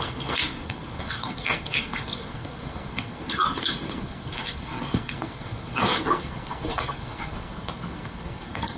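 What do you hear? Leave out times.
Close-up eating sounds from chewing soft, fatty braised pork belly.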